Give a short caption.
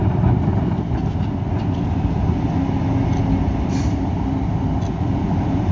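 Diesel engine of a Hidromek HMK 500LC 50-tonne excavator running under load, with its pitch rising and falling as it works while loading a dump truck.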